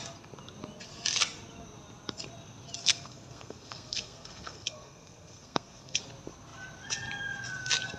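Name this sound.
coconut peeling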